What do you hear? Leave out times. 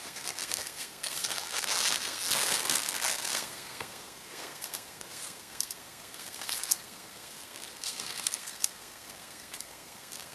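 Long green rubber gloves being pulled on and worked over the hands and arms, rubber rustling and stretching against rubber and cloth in irregular bursts.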